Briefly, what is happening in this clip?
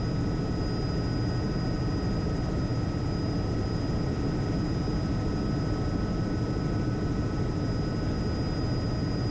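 Tour helicopter in flight, its engine and rotors making a loud, steady drone with a few thin, steady whining tones above it.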